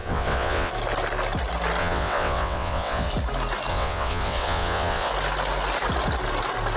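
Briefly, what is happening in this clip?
Plastic toy trucks rattling and clattering as their wheels roll over uneven brick paving, with a low hum underneath that comes and goes.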